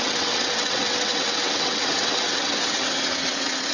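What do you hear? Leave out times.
Milling machine running steadily with its cutter cutting a helical groove into a worm-shaped workpiece that a dividing head turns as the table is fed by hand.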